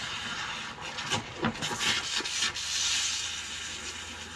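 Boat's electric freshwater pump running with a steady hum while water runs into a small sink, flushing pink antifreeze out of the lines. The plastic drain stopper clatters several times as it is worked by hand, about one and a half seconds in.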